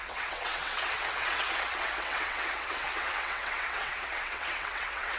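An audience applauding, a steady sound of many hands clapping.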